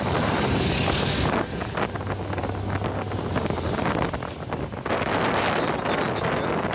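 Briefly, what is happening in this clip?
Wind rushing over the microphone of a motorcycle rider on the move, with vehicle noise underneath.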